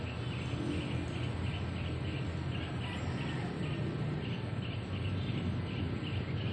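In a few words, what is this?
chirping animal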